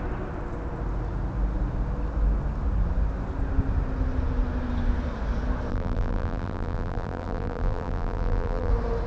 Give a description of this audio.
Dagneux, Chemin des Irandes. By JM Charcot